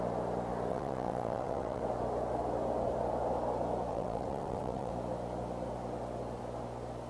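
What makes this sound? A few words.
ambient noise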